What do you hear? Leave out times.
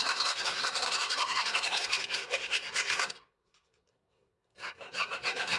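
A hand saw cutting through a wooden block with quick back-and-forth strokes, in several stretches broken by brief silences.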